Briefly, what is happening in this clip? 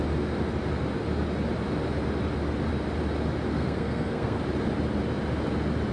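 Steady industrial drone of a car-body dip-painting line's machinery, an even rushing noise over a constant low hum.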